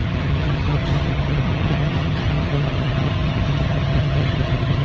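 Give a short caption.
R160 subway train running at speed on elevated track, heard from inside the front car: a steady rumble of wheels on rail, with a steady whine that comes and goes.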